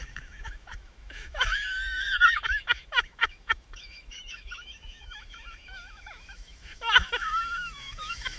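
Children squealing and laughing with excitement as they set off sledding: a long high squeal about one and a half seconds in, quick bursts of laughter just after, and another shriek near the end.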